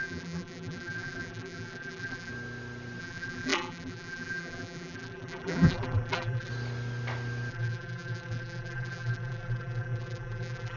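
Steady electrical hum with a few faint clicks and one sharper knock a little past the middle.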